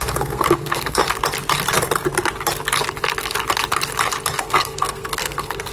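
Whisk beating a thin egg, sugar, oil and milk batter in a glass bowl: rapid, irregular clicking of the wires against the glass with light sloshing. It stops abruptly at the end.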